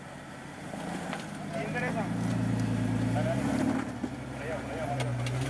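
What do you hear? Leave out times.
Jeep Cherokee XJ engine working under load at low revs as it crawls up a rock ledge, the throttle rising and falling in steps.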